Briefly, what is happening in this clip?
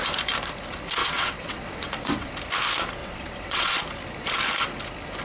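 Plastic pieces of a Gigaminx puzzle clicking and scraping as they are pressed and slid into place on the last side of the assembly.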